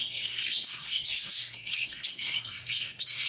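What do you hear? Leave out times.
Budgerigars chattering and warbling together.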